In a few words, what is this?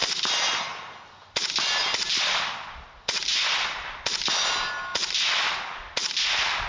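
rifle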